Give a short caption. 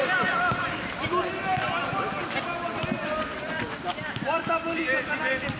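Players' voices calling out during play, with a few sharp thuds of a football being kicked.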